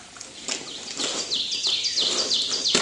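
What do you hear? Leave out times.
Packing tape and plastic wrap on cardboard boxes being cut open with scissors and a knife: crinkling, tearing and snipping in irregular spells, with sharp clicks and short pauses between.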